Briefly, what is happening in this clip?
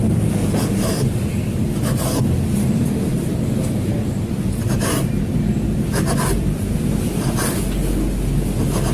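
Kitchen knife cutting slits through soft rolled dough on a wooden chopping board: a series of short, faint scrapes as the blade is drawn through and meets the wood.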